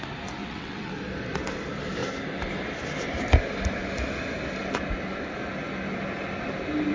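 Empty Samsung front-loading washing machine partway through a cold quick-wash cycle, its drum at rest: a steady low hum with a rushing noise. A few knocks come on top, the loudest a low thump about three and a half seconds in.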